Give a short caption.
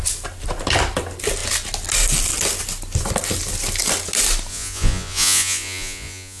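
Packaging of a Bowman baseball card Mega Box being torn open and crinkled by hand: irregular rips and rustles.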